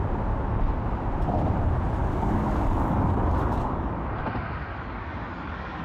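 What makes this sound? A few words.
road traffic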